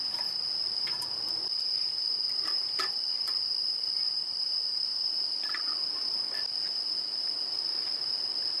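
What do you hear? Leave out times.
Insects chirring in one steady, high, unbroken tone.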